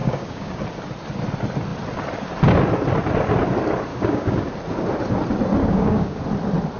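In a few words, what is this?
thunderstorm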